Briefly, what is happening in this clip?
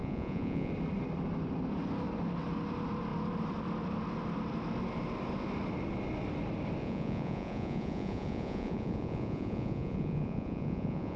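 Dirt-track sportsman modified's V8 engine running hard at racing speed, heard from inside the car.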